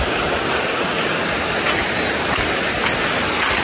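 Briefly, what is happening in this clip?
A small waterfall splashing into a rock pool.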